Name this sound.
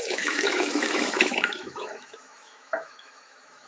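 water tap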